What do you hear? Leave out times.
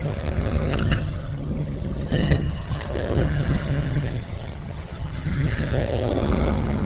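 Sea water sloshing against the shore.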